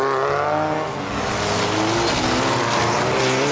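Engines of several off-road racing buggies and trucks revving hard on a dirt track, their pitch rising and falling as they accelerate.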